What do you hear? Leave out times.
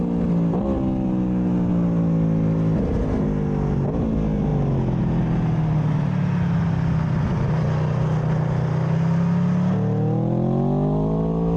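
Aprilia Tuono V4 1100's V4 engine under way, its revs rising again and again and dropping sharply between rises as the bike accelerates through the bends.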